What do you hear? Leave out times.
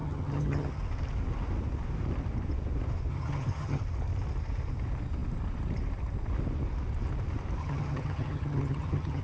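Steady loud wind rumble on a GoPro microphone as a mountain bike descends fast over a rocky, gravelly trail, mixed with tyre noise on loose stones and bike rattle.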